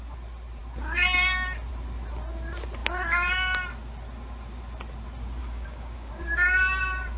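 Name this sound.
cat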